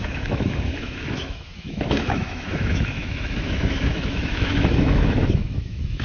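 Wind rushing over the action-camera microphone and mountain bike tyres rolling on a dry dirt trail, with a few knocks and rattles from the bike over bumps.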